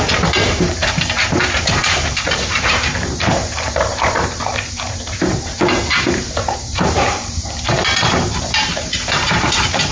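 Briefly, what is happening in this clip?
Golden retriever eating dry kibble from the plastic tray of an automatic pet feeder: an irregular run of crunching, chewing and smacking.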